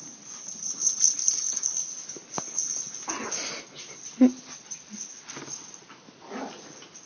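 Two small dogs playing, with short scuffling bursts about three and a half and six and a half seconds in and a brief low growl-like sound about four and a half seconds in, over a steady high-pitched whine.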